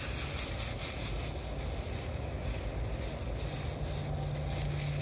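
Wind buffeting the microphone: a steady low rumble with a hiss over it. A low steady hum joins about four seconds in.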